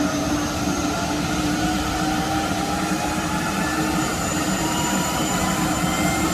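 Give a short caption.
Turbine engines of an HM-1 Pantera (AS565 Panther) helicopter spooling up on the ground: a high whine with several tones slowly rising in pitch over a low rumble, getting gradually louder.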